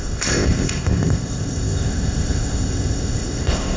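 Acetylene gas from calcium carbide in a beaker of water igniting with a sharp pop about half a second in, followed by a couple of fainter crackles as it burns.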